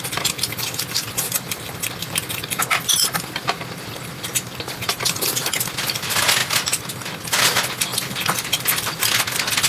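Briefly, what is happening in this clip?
Eating sounds at a table: scattered light clicks and taps of chopsticks and tableware.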